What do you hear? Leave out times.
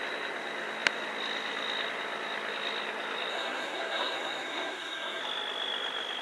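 Boat diesel engine running, with a high whine over the engine note.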